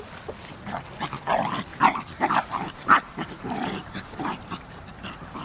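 A dog giving a string of short, high cries, bunched between about one and four and a half seconds in, with a couple of fainter ones near the start and the end.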